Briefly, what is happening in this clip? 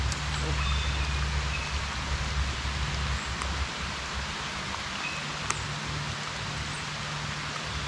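Steady rain falling on the lake surface and the boat.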